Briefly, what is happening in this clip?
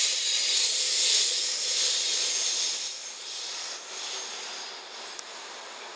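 Wheels of a long container freight train's flatcars rolling over the rails, a steady loud hissing rumble as the wagons pass.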